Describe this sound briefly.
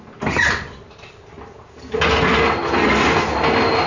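Floor jack being let down and rolled out across a concrete garage floor.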